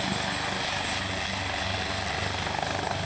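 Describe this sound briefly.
Maryland State Police AgustaWestland AW139 helicopter running on the ground with its main rotor turning: steady turbine and rotor noise with a thin high whine on top.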